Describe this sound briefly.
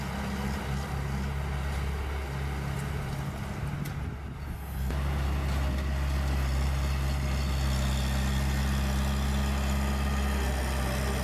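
Heavy diesel engine running steadily.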